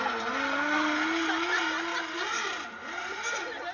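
Zip line trolley running along the cable, a steady whine that rises slightly in pitch as the rider gathers speed, then fades over the last second or so as it moves away.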